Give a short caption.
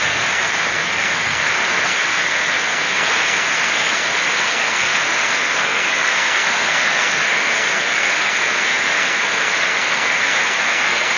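Heavy rain falling steadily on a muddy yard and foliage, with water streaming off a roof edge.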